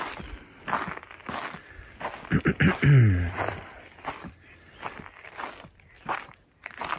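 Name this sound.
footsteps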